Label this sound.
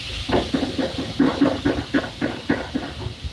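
spatula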